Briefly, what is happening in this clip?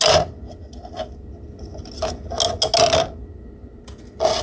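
Handling of a 3D-printed plastic wall panel and its thin breakaway support strip.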